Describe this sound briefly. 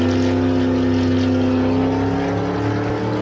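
Loud car engine revving.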